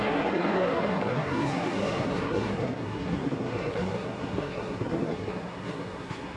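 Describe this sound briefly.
Eastern & Oriental Express passenger carriages rolling past, their steel wheels clacking over the rail joints.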